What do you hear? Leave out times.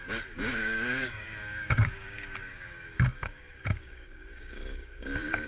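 Dirt bike engine revving up and down as the throttle is worked on and off, with sharp knocks and clatters from the bike hitting bumps.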